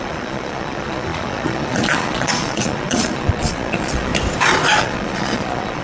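Metal spoon clinking and scraping against a dish: a few sharp clinks about one and a half seconds in, then lighter taps and a short scraping rattle near the end.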